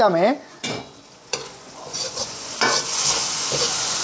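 Noodles sizzling in a wok as they are stir-fried, with a metal ladle knocking and scraping against the wok several times. The sizzle grows louder from about two seconds in.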